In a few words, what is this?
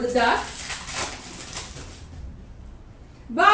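speech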